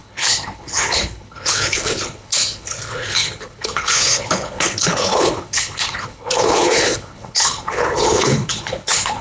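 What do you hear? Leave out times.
Two people eating close to the microphone: irregular chewing and slurping of noodles, in short bursts.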